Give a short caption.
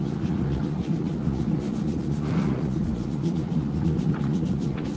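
Two hands rubbing together, working alcohol hand rub over the skin in repeated faint strokes, over a steady low hum.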